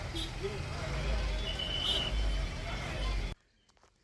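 Street traffic noise: a steady low rumble of vehicle engines with faint background voices and a short high-pitched beep about two seconds in. It cuts off abruptly near the end.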